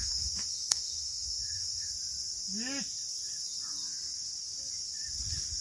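Steady high chirring of crickets over low rumbling field noise. Just before halfway there is one short, arched call, the ploughman calling out to his bullocks. About a second in there is a single sharp click.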